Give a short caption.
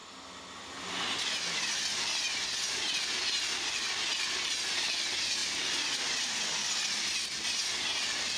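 SNCF TGV high-speed train passing close by at speed.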